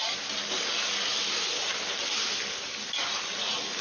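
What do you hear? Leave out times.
Metal spatula scraping and clinking against a wide metal pan as chopped ridge gourd is stir-fried.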